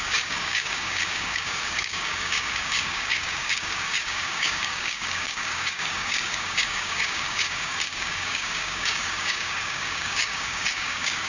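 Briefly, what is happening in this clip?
Minced beef sizzling in a frying pan.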